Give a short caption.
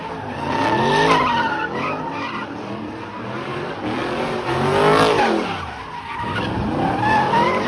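Cars doing burnouts and donuts: engines revving hard, their pitch climbing and falling again and again, with tyres squealing as they spin on the pavement.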